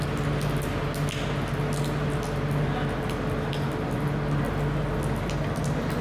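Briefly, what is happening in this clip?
Rain falling on wet asphalt and puddles, a steady patter with individual drops ticking and splashing, over a steady low hum.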